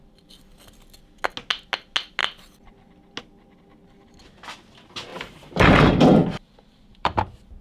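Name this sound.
microwave oven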